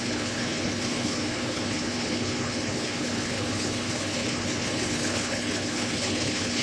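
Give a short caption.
A steady machine hum over a constant noisy background, unchanging throughout.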